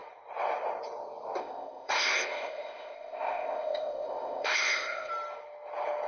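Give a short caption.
Five 9mm pistol shots from a Ruger Max 9 Pro.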